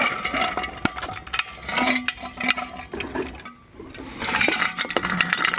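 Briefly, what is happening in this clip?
Chunks of ice clinking and knocking into a thick glass beer mug, a long run of sharp clinks. Later, whisky is poured over the ice, with a faint rising filling tone.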